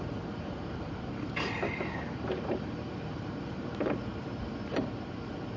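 Handling noises of a plastic fender flare being pushed against a pickup's wheel well while its first bolts are started: a short scrape about a second in, then a few light knocks and one sharp click.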